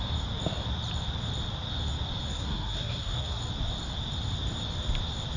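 Steady chorus of crickets, an unbroken high trill, over a low rumble.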